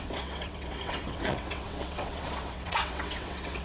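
A person chewing food with the mouth closed: soft wet mouth clicks and small crunches, with two sharper clicks about one and a half seconds in and about three seconds in.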